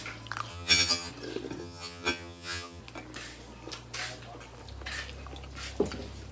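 Metal spoons and forks clinking and scraping against plates and bowls while eating: irregular sharp clinks, with a quick cluster of them about a second in.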